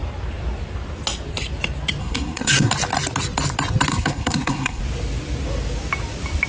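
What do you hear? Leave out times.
A metal wire whisk beating batter in a glass mixing bowl: fast runs of clinking as the wires strike the glass, in two stretches, with a few single clinks of a spoon on the bowl before them.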